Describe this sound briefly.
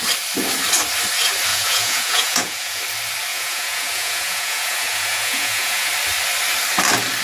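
Masala spice paste frying and sizzling in oil in a steel kadai while a metal spatula stirs it, scraping and tapping the pan.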